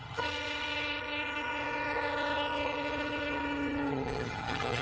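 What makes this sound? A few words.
train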